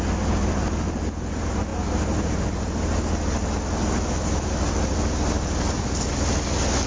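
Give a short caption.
Wind buffeting the microphone on a moving river cruise boat, over the boat's low steady engine drone and water rushing past the hull.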